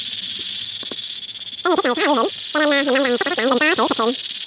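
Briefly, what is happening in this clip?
Night chorus of frogs and insects: a steady, pulsing trill.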